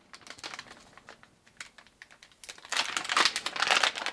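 Plastic static-shielding bag crinkling as it is handled and opened to get the controller board out: faint rustling at first, then loud, dense crinkling from about three seconds in.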